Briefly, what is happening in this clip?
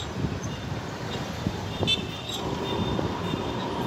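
A tram rumbling closer along the street over traffic noise.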